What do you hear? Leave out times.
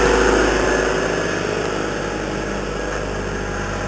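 Vermeer SC60TX stump grinder's engine being started.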